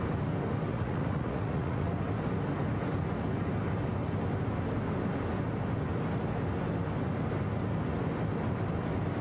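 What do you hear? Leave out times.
Bugatti Veyron at full speed heard from inside the cabin: the quad-turbocharged W16 engine running flat out under heavy wind and tyre noise, loud and steady with no change in pitch.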